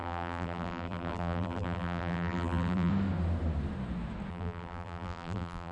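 A motor vehicle's engine passing on the street: a low, steady drone that swells to its loudest about two and a half seconds in and then fades, over a constant background hiss.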